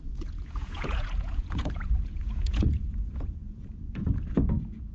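Wind buffeting the microphone in a low rumble over water lapping at a small boat, with scattered knocks and clicks; the sharpest knock comes about four and a half seconds in.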